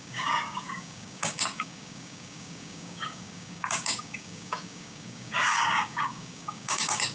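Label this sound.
computer mouse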